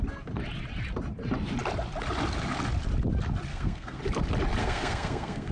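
Wind buffeting the microphone over water sloshing against a small boat, with a hooked fish splashing at the surface in the second half.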